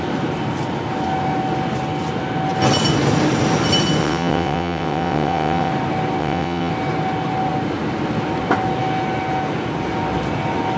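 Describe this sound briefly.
Inside a Mark 3 passenger coach of an InterCity 125 HST running at speed: steady rolling rumble of wheels on rail with a thin steady whine.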